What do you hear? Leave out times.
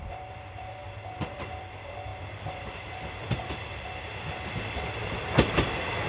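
KiHa 110 series diesel railcars approaching and passing close by, with a high whine from the drive. The wheels clack in quick pairs over the rail joints, growing louder until the cars are alongside.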